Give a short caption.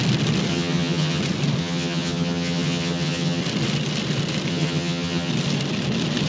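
Rain on a moving car and tyre noise on a wet freeway, heard inside the cabin: a steady wash of rain and spray over a low, even road rumble.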